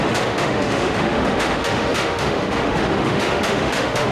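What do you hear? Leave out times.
New York City Subway 6 express train running past a station platform at speed without stopping: a steady rumble of steel wheels with rapid clickety-clack over the rail joints.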